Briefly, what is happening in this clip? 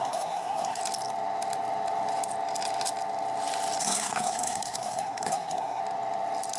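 Maja flake ice machine running: a steady machine hum with a constant whine, overlaid by irregular crackling and crunching as ice flakes break off the frozen drum and tumble down the chute.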